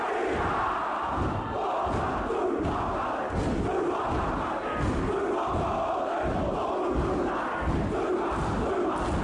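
A large group of schoolboys performing a haka: many voices shouting the chant in unison over a steady beat of stamping and body slaps.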